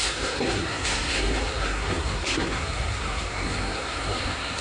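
A steady electric buzz, like a small electric motor, runs throughout, with a few sharp clicks, the loudest just after the start and another about two and a half seconds in.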